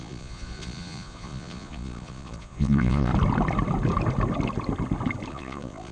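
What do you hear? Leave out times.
A scuba diver breathing through a regulator underwater.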